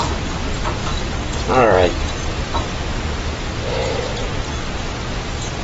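A small dog whimpers once, a short whine that bends in pitch about two seconds in, over quiet background noise.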